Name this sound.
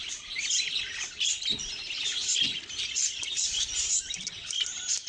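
budgerigar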